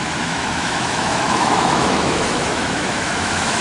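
A car driving out of a road tunnel and past at close range, its tyre and engine noise swelling to a peak about two seconds in.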